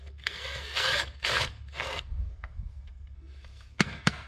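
Four short bursts of a power tool in quick succession, then a rapid series of sharp metal knocks near the end.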